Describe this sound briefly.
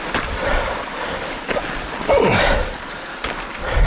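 A climber's heavy, effortful breathing on a steep scree slope.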